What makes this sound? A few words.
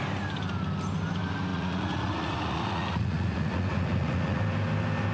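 military vehicle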